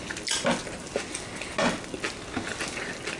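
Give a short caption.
Chopsticks and eating utensils clinking against dinner plates.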